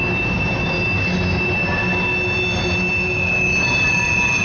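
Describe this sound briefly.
Freight train of covered hopper cars rolling across a steel girder bridge.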